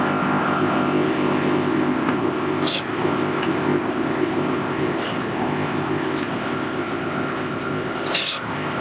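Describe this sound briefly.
Cleaver knocking and scraping now and then on a wooden cutting board as shellfish meat is cut, over a steady, loud kitchen hum.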